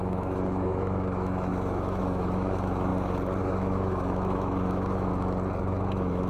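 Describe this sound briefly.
Gas walk-behind rotary lawn mower with a rear grass bag, its small engine running steadily while mowing a leaf-covered lawn.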